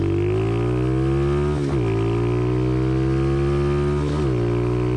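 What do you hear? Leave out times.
Small single-cylinder four-stroke engine of an Amigo Rocky 125 mini bike running through an aftermarket pit-bike exhaust under way. Its pitch climbs and falls several times as it accelerates and backs off, with sharper drops and rises a few times.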